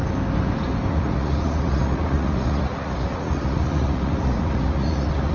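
Steady low rumble and hiss of outdoor background noise, with a faint steady hum, a brief click just after the start and a few faint high chirps.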